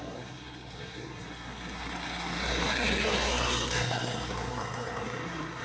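A motor vehicle's engine passing close by: a steady low engine hum that swells to a peak about halfway through and then fades, with voices in the background.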